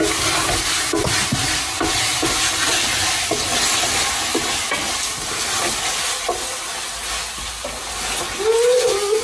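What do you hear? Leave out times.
Chicken sizzling in an aluminium pressure cooker while a wooden spoon stirs and scrapes it, with small clicks and knocks of the spoon against the pot.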